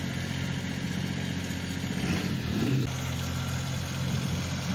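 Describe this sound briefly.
Compact tractor engine running steadily under load while it drives a rear-mounted rotary tiller through garden soil.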